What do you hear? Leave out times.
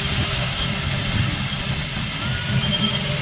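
Ride-on miniature railway train running along its track: a steady low rumble of its wheels and running gear.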